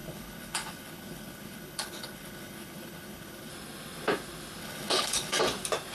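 A few light, isolated clicks of a small hand tool against a laptop's bottom case, then a quick run of sharper clicks near the end, over quiet room tone.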